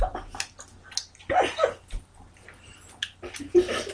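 A person's breathy hissing and huffing through the mouth after a shot of lemon juice, in several short bursts with a brief muffled vocal sound about one and a half seconds in.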